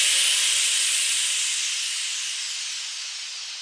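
The closing tail of an electro house track: a wash of hiss-like noise with no beat or bass, fading out slowly and evenly.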